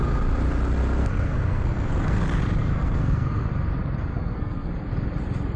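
Yamaha R15 sport bike on the move, its single-cylinder engine running under a heavy wind rumble on the action-camera microphone.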